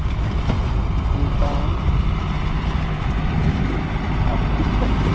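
Snowmobile engine running steadily, a low drone heard from the rider's seat.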